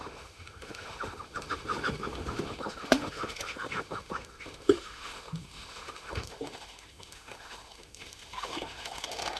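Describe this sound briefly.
A flock of domestic ducks quacking on and off while they swim and feed, with small splashes and dabbling in the water.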